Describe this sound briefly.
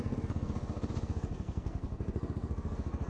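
Vehicle engine running steadily at a constant speed.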